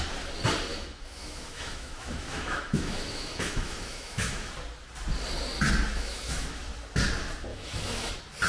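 Irregular footsteps and scuffs on a porcelain plank tile floor, with breathing close to the microphone.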